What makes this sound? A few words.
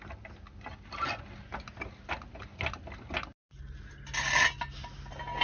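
impact wrench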